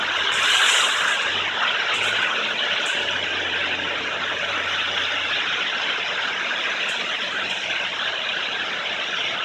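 Steady rush of water and foam from a touchless in-bay automatic car wash's foam waterfall pouring and spraying onto a car, with a low steady hum underneath.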